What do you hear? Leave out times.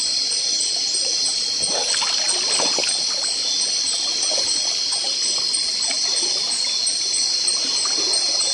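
Water trickling and splashing lightly, with a sharper splash or knock now and then, under a steady high-pitched drone of insects.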